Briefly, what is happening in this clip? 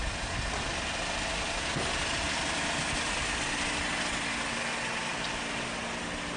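Street traffic.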